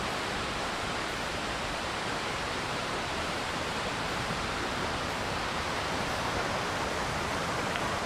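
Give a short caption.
Steady, unbroken rush of a tall waterfall, about 80 metres high, falling into a rocky river.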